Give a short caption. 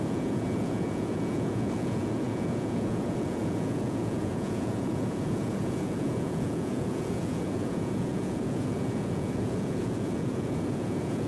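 Steady loud engine and airflow noise heard inside the bare cargo hold of a transport plane in flight, a constant drone with a faint steady whine over it.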